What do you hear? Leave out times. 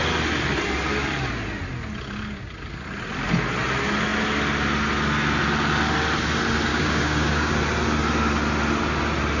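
Kubota machine's diesel engine running and working, its note rising and falling repeatedly, with two brief dips in loudness.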